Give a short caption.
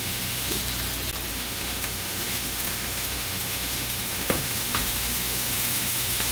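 Sea scallops searing in olive oil in a cast iron pan: a steady sizzle.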